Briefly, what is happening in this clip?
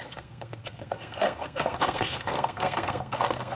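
Hands opening a cardboard Funko Pop box: cardboard and the plastic window insert scraping and rustling.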